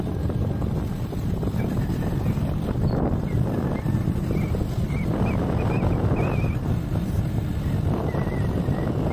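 Scooter engine running at a steady riding speed, with wind rushing over the microphone. A few short high chirps come and go through the second half.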